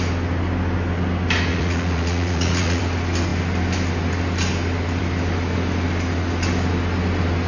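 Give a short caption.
Linear actuators of an aluminium-framed walking robot working its legs.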